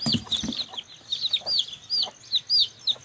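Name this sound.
chick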